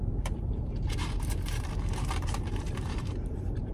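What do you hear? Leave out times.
Steady low hum of a car cabin, with scattered soft clicks and crunches of someone eating fries and a lobster roll from a paper tray.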